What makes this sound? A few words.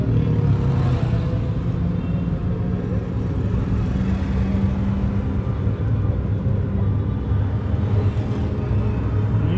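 traffic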